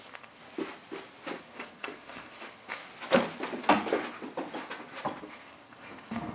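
A dog's paws scampering and pouncing on carpet: an irregular run of soft thuds and patters, loudest about halfway through.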